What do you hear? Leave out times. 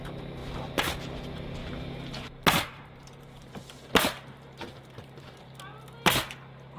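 Dewalt pneumatic coil siding nailer driving nails into lap siding.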